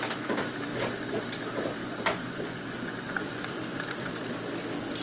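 Steady hiss of blizzard wind driving snow, broken by scattered light clicks and ticks, with a cluster of sharper high ticks about three and a half to five seconds in.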